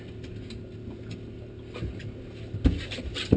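Boat engine idling, a steady low hum, with a few sharp knocks and bumps in the last second or so.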